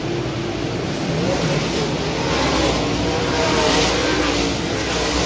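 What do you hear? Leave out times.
A field of dirt-track modified race cars running on the track, several V8 engines overlapping in a steady, loud, wavering engine noise.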